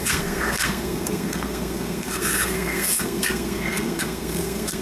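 Knife scraping and cutting out the flesh in the middle of a raw apple: an irregular series of short scrapes.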